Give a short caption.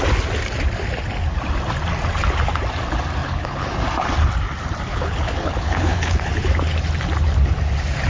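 Steady wind rumble on the microphone over a wash of moving water.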